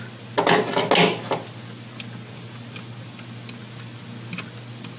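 Hands working small parts into a laser-cut wooden 3D-printer frame: two sharp knocks about half a second apart, about a second in, then a few faint clicks.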